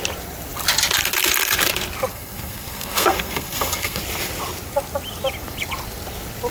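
Hens clucking softly while feeding, with a short burst of scratchy noise about half a second in and a few brief calls near the end.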